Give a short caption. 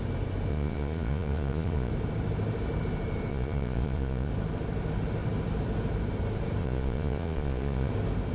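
Grumman Tiger's 180 hp piston engine and propeller, heard from the cockpit, running steadily on final approach to landing.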